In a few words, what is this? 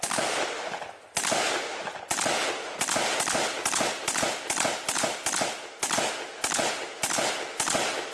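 gunshot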